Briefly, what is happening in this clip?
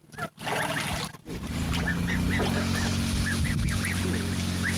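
Domestic geese honking now and then, with goslings' short peeping calls scattered throughout.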